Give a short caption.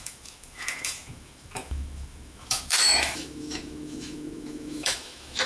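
Bench work on metal parts: scattered clicks, clinks and knocks of tools and metal pieces being handled.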